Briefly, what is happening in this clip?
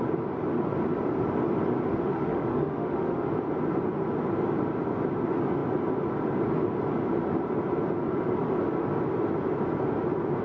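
Airliner cabin noise in cruise flight: a steady deep rush of airflow and engine sound, with a faint steady hum above it, unchanging throughout.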